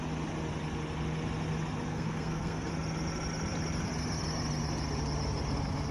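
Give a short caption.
Fire rescue truck's engine idling with a steady low hum.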